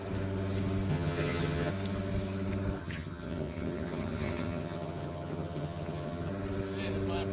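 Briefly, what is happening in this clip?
A steady, low machine hum at a fixed pitch.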